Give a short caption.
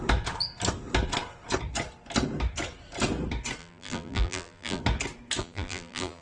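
A keyway broach being forced through a gear's bore by a hand-pumped bench hydraulic press.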